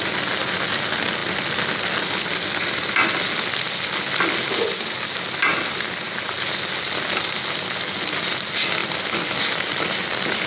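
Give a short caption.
Eggplant and minced pork sizzling steadily as they are stir-fried in a stainless steel pan with wooden chopsticks, with a few sharp clicks along the way.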